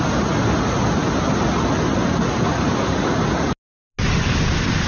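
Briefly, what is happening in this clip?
Muddy floodwater rushing over rocks and stones as a steady, loud wash of water.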